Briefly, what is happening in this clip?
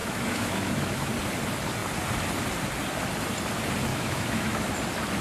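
Steady rushing wind with a low rumble of wind buffeting the microphone.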